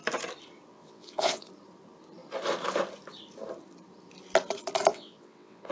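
Frozen green bell pepper chunks being tipped from a plastic container into a slow cooker's crock: several short knocks and crunches at irregular intervals as the frozen pieces drop in and the container is handled.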